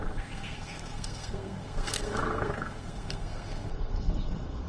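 Bull African elephant making strange drawn-out pitched noises, one at the start and another about two seconds in, which the filmer takes to be probably digestive. After about four seconds these give way to birds chirping over a low rumble.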